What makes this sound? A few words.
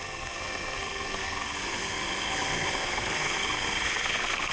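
helicopter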